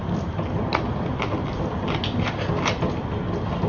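Plastic screw cap being twisted back onto a plastic drinks bottle, with a scatter of small clicks and taps as the cap and bottle are handled.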